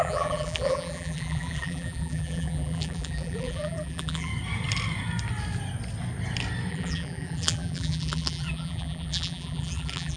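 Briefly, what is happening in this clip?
Birds calling and chirping, with a few louder calls scattered through, over a steady low hum and a thin high-pitched whine.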